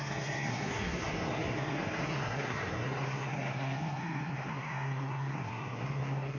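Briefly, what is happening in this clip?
Convoy of military trucks driving past, engines running and tyres on the road, growing louder as they approach.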